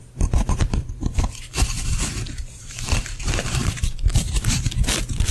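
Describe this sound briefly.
Thin wooden slats of a carved folding fan handled close to a microphone.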